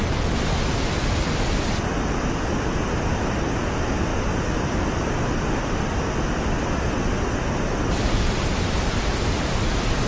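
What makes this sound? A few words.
pink noise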